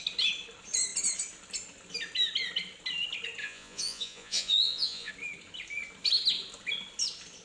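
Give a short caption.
Chestnut-capped thrush (anis kembang) singing: short bursts of quick, varied chirping notes, one after another, with a few longer pauses.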